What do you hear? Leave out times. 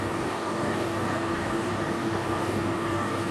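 Airbus A380's four Engine Alliance GP7200 turbofans at taxi idle: a steady rumble with a constant whine that holds the same pitch throughout.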